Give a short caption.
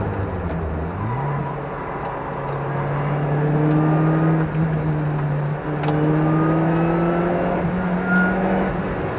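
Sports car engine heard from inside the cabin during a track lap. The revs climb and fall several times as the car accelerates and lifts off.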